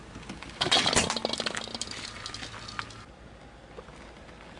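Car tyre rolling over and crushing a bead-filled soft toy ball on pavement: a sudden burst of crunching and crackling about a second in, with sharp clicks of plastic beads, fading over the next second or so.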